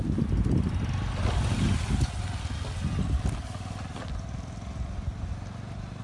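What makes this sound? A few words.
vehicle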